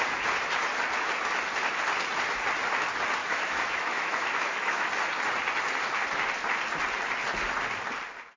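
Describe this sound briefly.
Concert audience applauding steadily in a hall.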